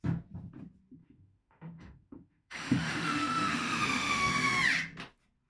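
Cordless electric screwdriver driving a screw into a front-loading washing machine's panel: a few light knocks of handling, then the motor whines for about two and a half seconds, sagging slightly in pitch and dropping sharply as the screw seats before it stops.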